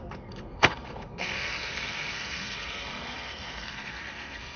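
A single sharp knock about a second in, then the steady whine of a cheap electric RC rock crawler's motor and gearbox as it drives across tarmac.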